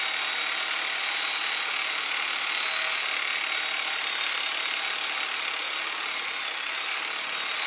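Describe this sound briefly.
Corded reciprocating saw running steadily at full speed, its blade cutting through the trunk of a fresh-cut Christmas tree, with a steady high motor whine over the sawing noise.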